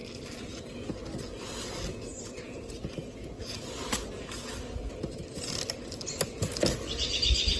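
Low steady hum of honey bees from an open hive, with one sharp click about seven seconds in, followed by a bird's rapid chirping trill near the end.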